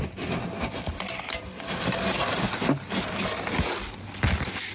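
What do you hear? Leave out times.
A metal pail scooping pellets from a plastic tote: the pellets rustle, crunch and clatter against the metal in irregular bursts, with sharp clicks.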